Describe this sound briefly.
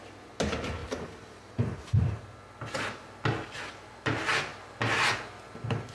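Drywall taping knife scraping joint compound across a drywall patch in a string of short strokes.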